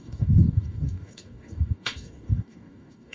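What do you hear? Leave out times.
Close-up eating sounds: chewing and mouth noises in irregular bouts, with a fork clinking against a china plate a few times as salad is picked up.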